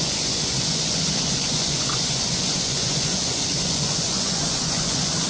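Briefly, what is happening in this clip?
Shallow mountain stream running over stones.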